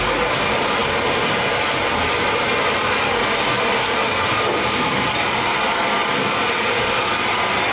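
Espresso-bar coffee grinder running steadily, a loud, even mechanical grinding noise.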